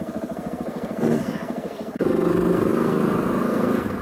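KTM 690 Enduro R single-cylinder engine idling with a quick, even beat. About two seconds in, it gives way abruptly to a louder, steady engine note from the bike under way.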